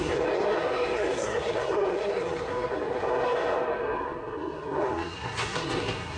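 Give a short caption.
A locomotive's multi-chime air horn sounds long blasts with short breaks while a train rolls through the crossing.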